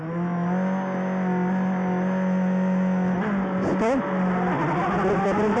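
Ford Focus WRC rally car's turbocharged four-cylinder engine, heard from inside the cabin, held at one steady pitch for about three and a half seconds. The car then pulls away, and the engine's pitch rises and falls as it accelerates.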